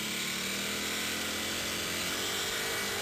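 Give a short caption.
Can-Am Renegade ATV's V-twin engine running, heard up close.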